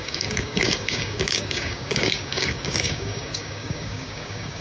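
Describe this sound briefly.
Asparagus spears sizzling in a hot pan.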